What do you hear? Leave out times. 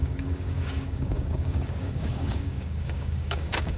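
Wind rumbling on the microphone.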